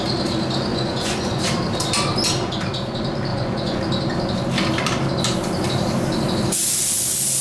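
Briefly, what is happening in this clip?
Paint spray gun laying on clear lacquer: a steady hiss of compressed air.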